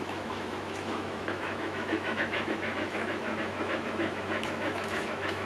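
Siberian husky dam panting rapidly and steadily in labor, with more puppies still to be delivered.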